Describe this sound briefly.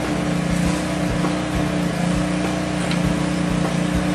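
Engine of a hose-fed power spray rig running steadily at constant speed, giving an even, unchanging hum.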